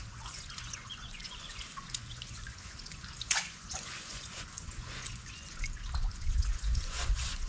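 Water dripping and trickling in small scattered drips, with one sharper click a little past halfway, over a low rumble that grows louder near the end.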